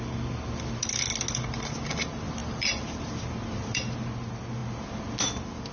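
Ratchet wrench with an 8 mm hex bit turning a bicycle crank-arm bolt: a quick run of ratchet clicks about half a second in, then three single metallic clicks spread over the next few seconds.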